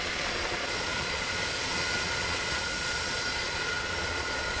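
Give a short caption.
Jet engines of the Shuttle Carrier Aircraft, a four-engined Boeing 747 carrying the Space Shuttle, running as it taxis: a steady roar with a high-pitched whine, growing gradually louder.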